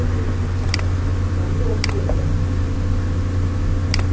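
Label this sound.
computer mouse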